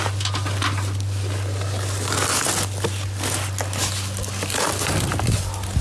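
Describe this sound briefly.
Handling noises from building work.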